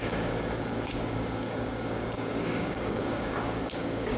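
Scattered, irregular sharp clicks from a Copal mechanical 35mm camera shutter assembly as its levers and mode selector are worked by hand, switching it into bulb exposure mode.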